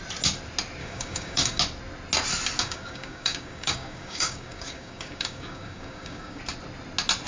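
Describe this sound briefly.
A metal spoon scraping and tapping inside a fine-mesh metal strainer, pressing tamarind pulp through it into a pot of soup: irregular light clicks and scrapes.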